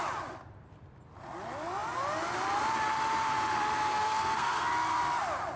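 Ryobi electric chainsaw running at full speed with a steady high whine; the trigger is released about half a second in and the motor winds down, then it is squeezed again and the saw spins back up, holds, and winds down once more near the end.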